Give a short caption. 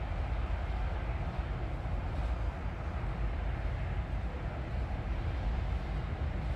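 Steady low rumble of the funicular train car running through its tunnel, heard inside the cabin.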